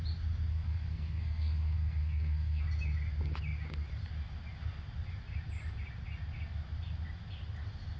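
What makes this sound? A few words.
birds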